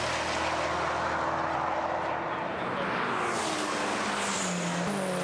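Cars running at speed on a road-racing circuit, heard from trackside: engine notes that hold, drop in pitch as the drivers lift or shift, and a stronger engine note coming in about four and a half seconds in, over a loud steady rush of noise.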